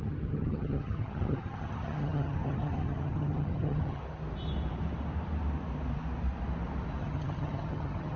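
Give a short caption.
Road traffic on a busy city street: engines running and vehicles passing, under a heavy, shifting low rumble.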